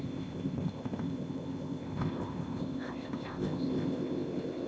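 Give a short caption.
Bamboo train (norry) running on rails, heard from aboard: its small engine running and the wooden platform rumbling and rattling over the track, loud and dense.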